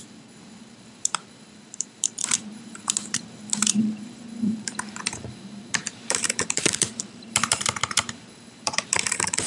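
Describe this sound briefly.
Typing on a computer keyboard.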